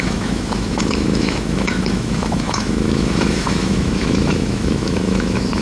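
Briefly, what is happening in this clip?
Domestic cat purring steadily in a low, even rumble, with scattered light clicks and taps throughout.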